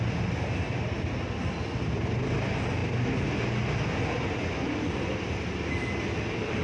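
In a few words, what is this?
background noise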